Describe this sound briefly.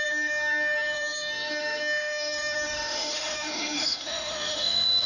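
CNC router spindle running with a steady high whine while its bit carves a gourd turned on the machine's rotary fourth axis, with the rasp of wood being cut under it.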